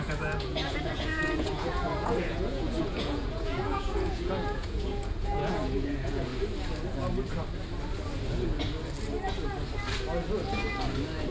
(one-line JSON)
{"title": "Berlin, Westend, Zentraler Omnibusbahnhof Berlin - waiting hall", "date": "2014-12-02 19:35:00", "description": "ambience of the crowded waiting hall of ZOB. People of many nationalities getting their tickets, checking in, waiting for their bus to arrive or maybe just sitting there having nowhere to go on this frosty evening.", "latitude": "52.51", "longitude": "13.28", "altitude": "50", "timezone": "Europe/Berlin"}